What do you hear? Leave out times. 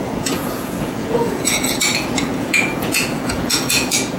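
Metal spoon clinking and scraping against a soup bowl as meat is scooped up: a few scattered light clinks.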